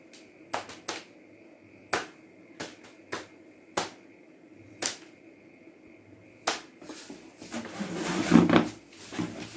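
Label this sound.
clicks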